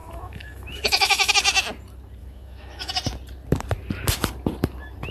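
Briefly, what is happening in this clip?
Nigerian Dwarf dairy goats bleating.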